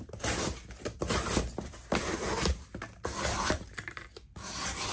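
Wharncliffe D2 folding-knife blade slicing through single-wall cardboard from an Amazon box, in about five long scraping strokes with short pauses between them. The blade cuts cleanly through the box.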